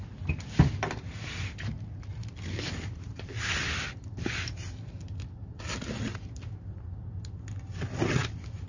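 A cardboard box being opened by hand: packing tape tearing and cardboard scraping and rustling in short irregular bursts, the longest about three and a half seconds in.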